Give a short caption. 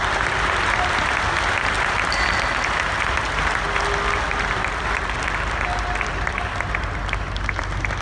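Large arena audience applauding in two long swells.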